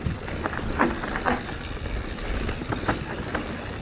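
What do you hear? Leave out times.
Mountain bike rolling along a dirt trail, with tyre and drivetrain rumble and short rattling knocks over bumps, and wind buffeting the microphone.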